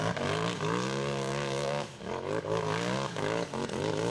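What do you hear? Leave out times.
Race UTV's engine revving hard.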